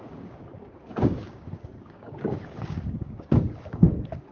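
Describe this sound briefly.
Wooden canoe being paddled through the water.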